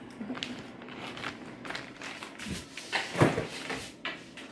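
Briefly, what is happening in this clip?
Kitchen handling noises.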